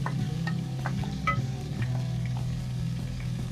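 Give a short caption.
Marinated chicken sizzling as it drops into hot oil in a wok.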